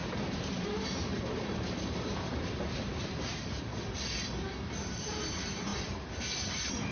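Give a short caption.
Freight train passing close by.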